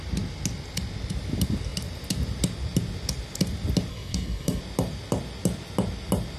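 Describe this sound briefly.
Dry, unroasted multani mitti (fuller's earth) chunks being pounded and crushed with a metal pestle.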